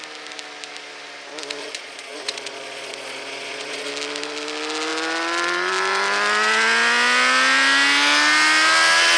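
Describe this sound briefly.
Motorcycle engine at full throttle on a race track, heard from a camera mounted on the bike.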